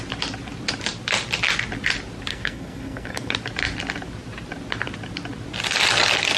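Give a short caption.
Clear plastic packaging sleeves crinkling in the hands.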